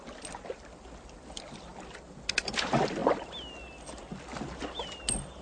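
Oars dipping and splashing in river water as a raft is rowed, with a louder wash of water about two and a half seconds in. Scattered small clicks and two short, high, falling chirps sound over it.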